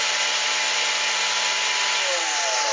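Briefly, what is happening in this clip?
Bench table saw running steadily, its blade being raised slowly up through an MDF zero-clearance insert and cutting its own slot.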